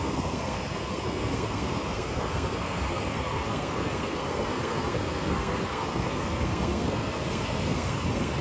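Surf washing onto a sandy beach mixed with sea breeze buffeting the microphone, a steady wash of noise with no single events.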